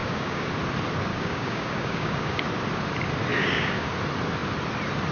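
Steady outdoor ambience: an even, quiet rushing hiss with no distinct source, and a faint short sound about three seconds in.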